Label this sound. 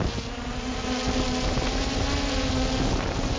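drone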